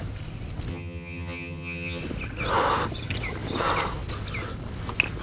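Animal calls: a quick run of short, high bird chirps, followed by three short, lower calls about a second apart.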